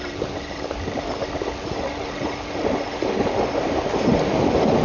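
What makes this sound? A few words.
water splashing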